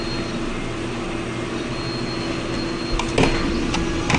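Laser engraver running a framing pass: a steady machine hum with a faint high whine from the stepper motors that comes and goes as the laser head traces the job's outline. A few sharp clicks near the end.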